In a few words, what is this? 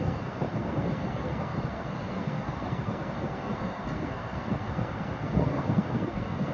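vehicle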